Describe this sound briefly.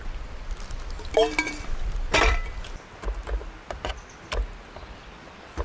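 Aluminium mess tins being handled.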